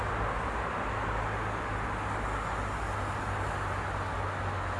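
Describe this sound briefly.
Busy street traffic: a steady wash of passing cars and engine noise.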